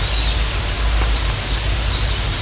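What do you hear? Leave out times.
Outdoor ambience: small birds chirping faintly and now and then.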